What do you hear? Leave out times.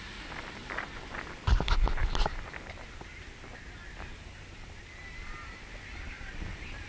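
Busy ocean beach ambience: waves breaking in a steady wash, with distant shouts and voices of bathers, broken by several loud, low rumbling bursts.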